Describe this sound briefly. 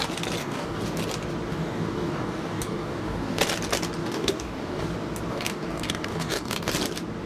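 Two spells of rustling and clicking handling noise close to the microphone.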